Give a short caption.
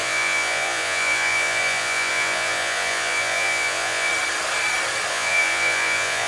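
Revlon One-Step hot-air brush dryer running on its low setting: a steady blowing hiss with a thin, high motor whine.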